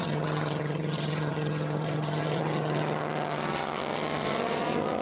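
Stearman biplane's radial engine and propeller flying past close by: the engine drone grows louder, is loudest about three seconds in, then drops in pitch as the plane goes by.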